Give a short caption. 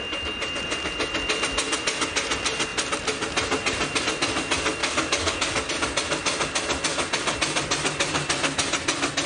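Two-foot gauge steam locomotive working a passenger train, its exhaust beating in a steady rhythm.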